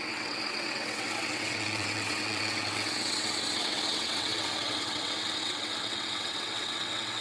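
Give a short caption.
The small engine of a G scale live diesel model locomotive running steadily with a high, even mechanical whine.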